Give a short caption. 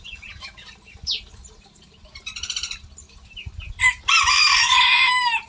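Small songbirds in an aviary chirping and whistling in short sweeping notes.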